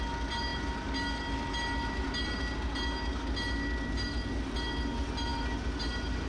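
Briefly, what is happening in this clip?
ALCO S6 diesel switcher locomotive running as it hauls freight cars, with its bell ringing steadily over the engine.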